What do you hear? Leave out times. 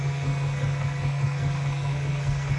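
Atomstack A5 Pro laser engraver running a fill engraving: a steady hum from its stepper motors and fan, with a rapid, even pulsing as the head sweeps back and forth in short strokes.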